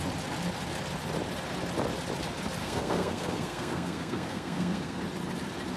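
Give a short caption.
Kubota DC-105X combine harvester's diesel engine running steadily under load as the machine cuts and threshes rice, a continuous low hum.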